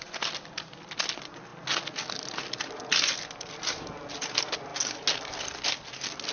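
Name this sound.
footsteps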